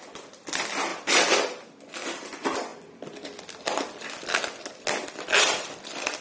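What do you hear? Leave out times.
Packing tape on a cardboard box being cut with scissors and pulled off, with cardboard flaps rubbed and bent open.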